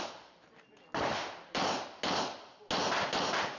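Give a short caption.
Rapid pistol fire on a practical-shooting stage.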